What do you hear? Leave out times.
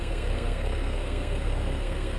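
A tow truck's engine idling steadily.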